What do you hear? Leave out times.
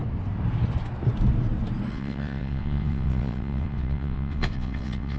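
Car keys jangling and clicking into the ignition of a 2000 Honda Civic.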